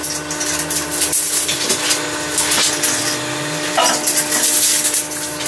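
Irregular light clattering and scraping, like hard objects being handled and set down, over a steady faint hum.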